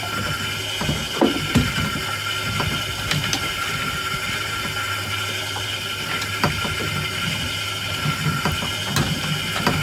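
A steady mechanical whirr with several faint clicks and knocks scattered through it.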